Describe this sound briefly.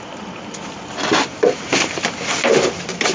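Flat-coated retriever puppies nursing from their mother: scattered soft smacks and clicks.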